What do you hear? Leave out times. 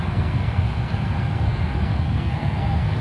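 Airbus A320's twin IAE V2500 turbofans at taxi idle as the airliner taxis onto the runway to line up: a steady low rumble with a thin, even whine above it.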